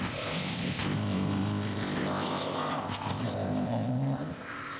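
Mitsubishi Lancer Evolution X rally car's turbocharged four-cylinder engine accelerating hard. The pitch rises, breaks for an upshift about three seconds in, and rises again before the sound drops away sharply near the end.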